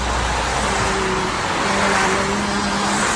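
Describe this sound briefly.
Road traffic on a residential street.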